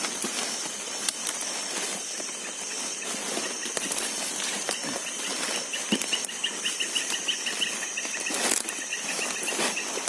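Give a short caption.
Steady high-pitched chorus of night insects, with a pulsing trill among them.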